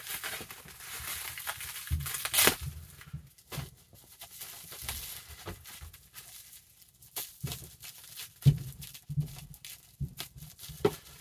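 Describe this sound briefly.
A plastic poly mailer being torn open.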